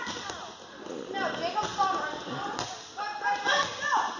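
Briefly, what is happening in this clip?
Children's voices and shouts overlapping in a gym hall, with a ball bouncing and thudding on the floor now and then.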